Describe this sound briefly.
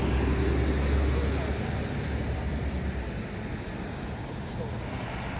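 Street traffic with a bus and other motor vehicles passing close by.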